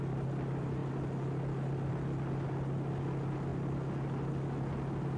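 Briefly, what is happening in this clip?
Honda Monkey 125's air-cooled single-cylinder four-stroke engine running at a steady cruising speed, holding an even note without revving up or down, heard from on the bike.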